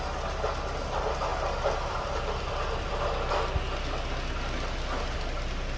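N-gauge model train, an ED19 electric locomotive hauling TOMIX Wamufu 100 freight wagons, running past on the layout track: a steady whirring with fine clicking from the small wheels on the rails.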